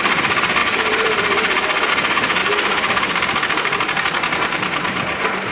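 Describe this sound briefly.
Mini excavator's diesel engine running hard at high revs with a steady, rapid chatter as it works its hydraulics, lifting the machine onto a truck bed.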